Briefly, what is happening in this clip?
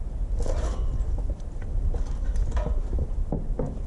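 Scattered knocks and clanks from a steel cattle chute with a calf held in its headgate, over a steady low rumble.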